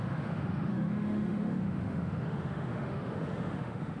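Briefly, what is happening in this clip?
Motor scooter engines idling and creeping at walking pace, the nearest a Honda PCX 150 single-cylinder scooter. A steady low engine hum.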